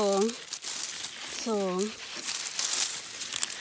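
Dry fallen leaves and moss crackling and rustling as a gloved hand digs at the forest floor and pulls out a pair of scaber-stalk boletes.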